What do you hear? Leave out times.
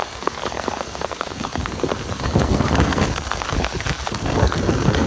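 Heavy rain falling steadily on the ground and surroundings, a dense even hiss. Now and then a short low thud breaks in.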